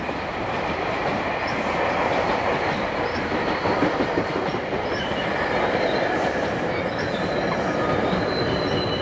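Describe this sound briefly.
A train passing on the rails with a steady rumble from its wheels.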